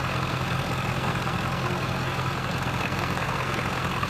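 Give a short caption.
Ford 7.3 Powerstroke V8 turbodiesel in a pickup idling steadily.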